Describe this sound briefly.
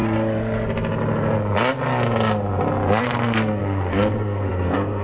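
Honda Civic EG6 Group A touring car's 1.6-litre four-cylinder racing engine. The engine note climbs and falls through gear changes as the car comes closer.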